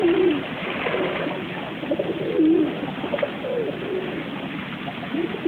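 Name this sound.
pigeon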